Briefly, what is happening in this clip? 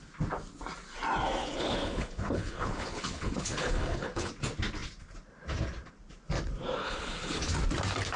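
Hard breathing and panting with scuffing, scraping and knocking of hands, boots and clothing on rock as a person scrambles through a tight mine passage.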